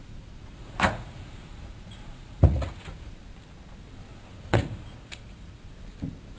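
A mini skateboard knocking on concrete paving slabs: a few sharp knocks, the loudest about two and a half seconds in as the tail is popped, and another about two seconds later as the board lands on its wheels.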